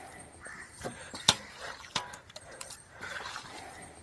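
Marinated beef chunks dropped by hand into an aluminium pressure cooker: soft wet plops with a few sharp metallic clinks, the sharpest about one and a half seconds in.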